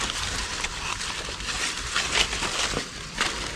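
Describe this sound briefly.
Dry leaves and grass rustling and crackling with sharp clicks as gloved hands dig out and trim a wild mushroom with a knife in the leaf litter.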